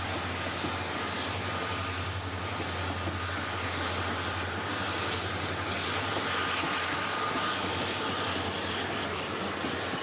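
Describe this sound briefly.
Passenger train coaches rolling past, their wheels clattering rhythmically over the rail joints.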